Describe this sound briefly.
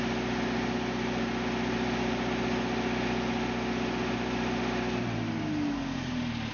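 Perkins 4.236 four-cylinder diesel engine of an enclosed 40 kW generator running steadily.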